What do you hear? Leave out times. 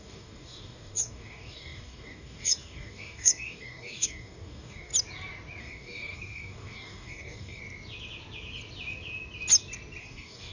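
House finch nestlings chirping in the nest: a busy run of quick chirps and chatter, with about nine loud, sharp clicks scattered through it.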